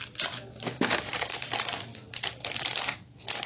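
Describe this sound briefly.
Gift wrapping paper crinkling and rustling as it is handled and folded around a present, with irregular sharp crackles and tearing sounds.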